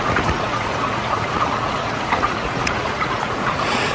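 Pouring rain: a steady hiss with scattered drops tapping now and then.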